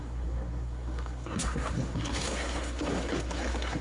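Plastic fish bags and packing rustling and crinkling as hands dig into a cardboard shipping box, starting about one and a half seconds in, over a low steady hum.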